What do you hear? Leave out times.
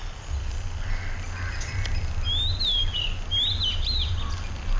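Wild birds chirping and calling.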